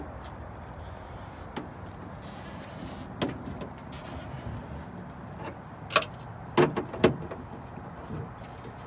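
Hand screwdriver driving the spoiler's mounting screws from under a Dodge Charger's trunk lid: scattered sharp clicks and knocks of tool and hardware against the sheet-metal lid, the loudest two about half a second apart past the middle, over a steady low background noise.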